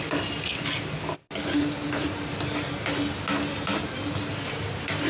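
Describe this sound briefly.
Chicken pieces frying in oil in a metal kadhai with a steady sizzle, while a spatula stirs them, scraping and knocking irregularly against the pan.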